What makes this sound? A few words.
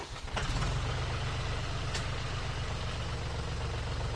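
tractor engine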